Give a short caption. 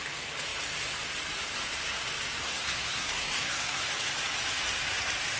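A 00 gauge model train running on the track: a steady hiss of wheels and motor that grows louder as the train comes closer.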